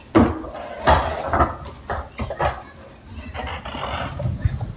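Plastic ride-on toy rolling over a hardwood floor, its wheels and body knocking and clattering: five sharp knocks about half a second apart in the first three seconds, then a faint rolling rumble.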